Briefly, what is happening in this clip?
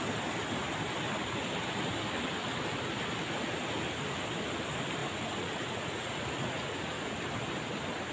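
Loud, steady rush of river water tumbling over rocks in small rapids and cascades.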